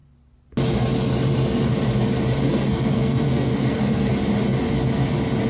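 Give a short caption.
Steady whirring of an electric blower fan with a constant low hum.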